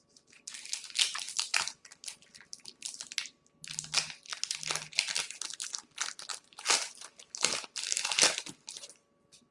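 Foil wrapper of a baseball card pack crinkling and tearing as it is opened by hand. It comes as a run of rustling bursts from about half a second in until near the end.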